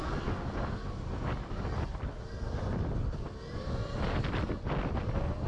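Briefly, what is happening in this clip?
Heavy wind buffeting on the microphone of an electric dirt bike riding at speed.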